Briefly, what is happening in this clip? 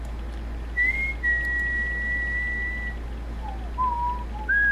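A person whistling a few notes.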